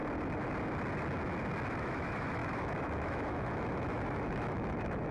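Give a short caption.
Loud, steady rush of wind and road noise on a microphone moving at speed, with a motorcycle engine running underneath.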